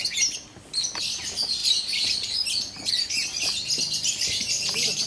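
A flock of aviary parakeets chattering and chirping, many birds at once in a dense, unbroken chorus of short, high calls.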